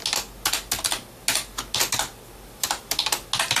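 Computer keyboard typing: short irregular runs of keystrokes with brief pauses between them.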